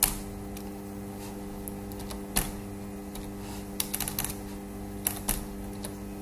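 Computer keyboard keys tapped in a few short, scattered clusters, over a steady low hum.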